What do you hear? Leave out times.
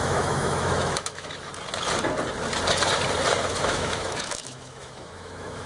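Caterpillar 336E hydraulic excavator demolishing a wood-framed house.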